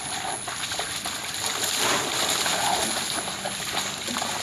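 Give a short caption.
Water splashing and sloshing as two dogs wrestle in shallow water, heard from some distance.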